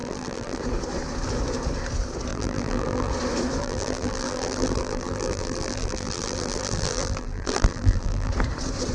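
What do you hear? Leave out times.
Hardtail mountain bike riding fast down a dirt trail, heard from a handlebar-mounted camera: wind buffeting the microphone, tyres rolling on packed dirt, and the bike rattling over bumps with a few sharp knocks.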